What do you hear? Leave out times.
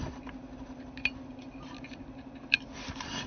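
Opened Seagate Cheetah 15K.7 hard drive spinning its platters at 15,000 rpm: a steady hum over a faint rush of air.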